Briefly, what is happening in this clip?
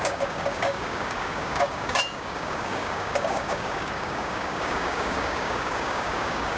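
Steady rain pattering on the polycotton canvas of a tent, heard from inside.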